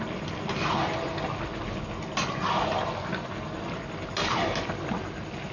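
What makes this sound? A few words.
spatula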